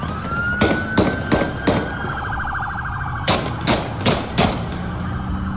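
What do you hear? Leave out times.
Emergency-vehicle siren wailing in slow sweeps, rising and falling in pitch, over a steady street rumble.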